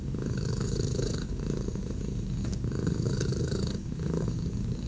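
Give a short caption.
Domestic tabby cat purring steadily.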